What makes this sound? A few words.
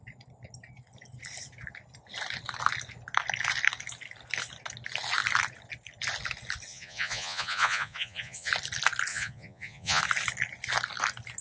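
footsteps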